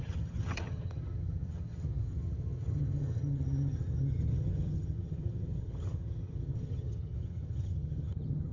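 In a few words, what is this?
outdoor ambience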